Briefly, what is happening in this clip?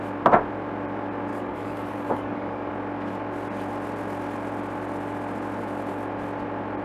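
A steady humming drone with a few short knocks: a metal can of Danish oil being handled against a wooden tabletop.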